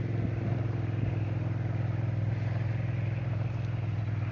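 Adventure motorcycle engine running with a steady low hum, its pitch holding even.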